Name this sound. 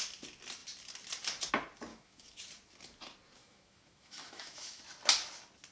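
plastic wrap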